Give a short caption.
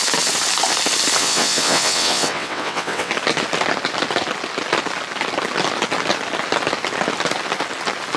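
Steady rain pattering on the tent shelter's fabric.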